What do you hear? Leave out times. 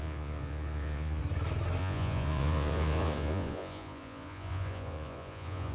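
Motorcycle engine running just after a cold start.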